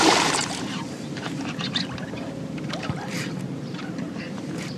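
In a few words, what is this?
fish splash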